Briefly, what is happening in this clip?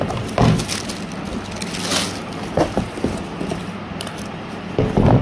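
Hands handling a cardboard shoe box and unfolding tissue paper: a few sharp knocks and taps with bursts of paper rustling, over a steady low background hum.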